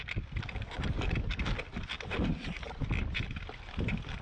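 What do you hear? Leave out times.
Mountain bike rolling over a rough grassy track, its frame and components rattling with frequent clicks and knocks, under a steady low rumble of wind buffeting the GoPro's microphone.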